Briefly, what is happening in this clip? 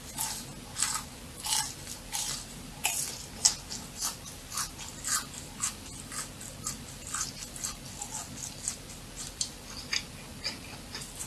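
Close-miked eating of a fried, sugar-coated churro.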